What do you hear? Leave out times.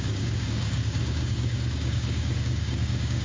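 Small-block Chevy 350 V8 idling steadily with a knock from a spun number 3 rod bearing.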